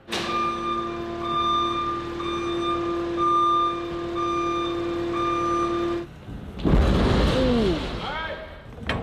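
Delivery truck and trailer unloading a steel shipping container. A steady drone with a held tone runs for about six seconds and cuts off suddenly. It is followed by a loud, noisy groan that falls in pitch and then rises.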